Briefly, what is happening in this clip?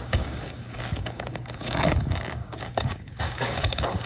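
Plastic shrink-wrap on a DVD case crinkling and tearing as it is picked at and peeled open.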